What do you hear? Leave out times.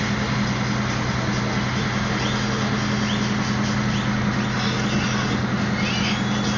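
A houseboat's engine running steadily, a low even hum under water and wind noise.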